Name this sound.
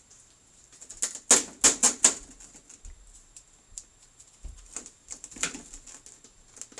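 plastic sheet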